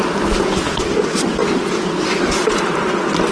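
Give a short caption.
Honeybees buzzing in a steady hum around an open hive.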